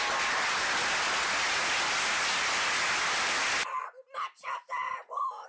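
A loud, harsh burst of even hiss-like noise, like static, lasting about four seconds and cutting off suddenly. High-pitched voices squeal after it.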